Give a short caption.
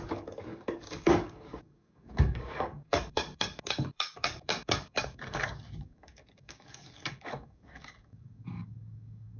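Hands unpacking toys.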